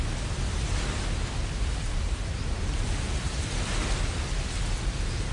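Steady roar of a large waterfall, masses of white water pouring over rocks, with a deep low rumble beneath the rushing hiss.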